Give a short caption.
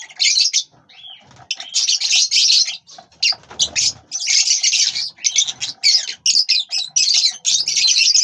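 Lovebirds chattering: rapid, shrill, high-pitched chirps in near-continuous bursts with brief pauses.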